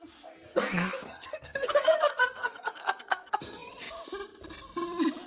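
People laughing: a loud breathy burst about half a second in, then quick giggling pulses, giving way to laughing voices.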